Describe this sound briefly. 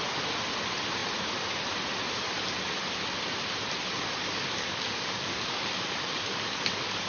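Steady rain falling through forest canopy, a dense even hiss with scattered sharp taps of single drops landing close by.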